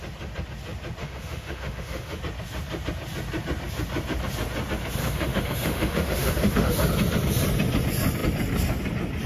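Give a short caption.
Steam locomotive hauling a train of coaches approaches and passes, its exhaust beats growing steadily louder as it nears.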